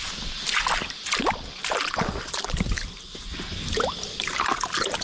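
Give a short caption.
Shallow river water sloshing and splashing as a hand works in it and lifts a plastic bottle trap for poddy mullet, with water running and dripping back down in irregular splashes.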